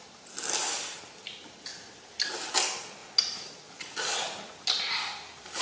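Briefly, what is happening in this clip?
Close-miked eating of juicy green oranges.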